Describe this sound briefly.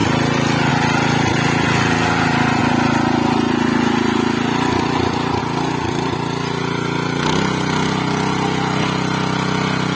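Small petrol engine of a motor cultivator (garden tiller) running under load as its rotating tines dig into the soil. The engine note holds steady but shifts pitch a few times as the load changes.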